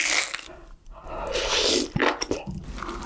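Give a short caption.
Close-miked eating.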